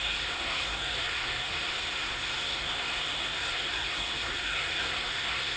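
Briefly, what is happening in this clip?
A 1974 Cushman Trackster's engine runs steadily as the tracked vehicle drives along, its pitch shifting only slightly.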